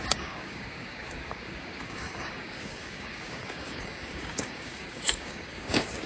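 Wood fire burning in a metal fire stand, crackling, with a few sharp pops, the loudest about five and a half seconds in.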